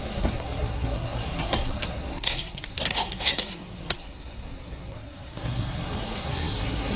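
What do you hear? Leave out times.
Steady low rumble with scattered sharp knocks and metallic clanks from tools working on motorcycles while their wheels are taken off.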